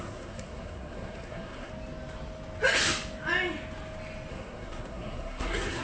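A single sharp vocal outburst from a person about halfway through, followed by a brief voiced sound, over a steady hum that stops shortly before the end.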